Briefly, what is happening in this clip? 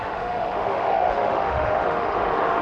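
De Havilland Canada DHC-6-300 Twin Otter's two PT6A turboprop engines and propellers at takeoff power during the takeoff roll.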